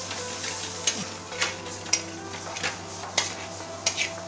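King prawns and masala sizzling in a hot tawa while a long metal spoon stirs them round the pan, scraping against the metal several times.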